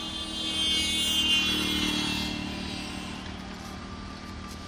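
Motor vehicle engine on the road close by, growing louder to a peak about one and a half seconds in, then fading away.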